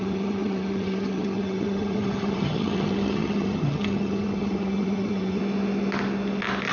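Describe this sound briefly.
Scattered handling noises from a pair of barefoot shoes.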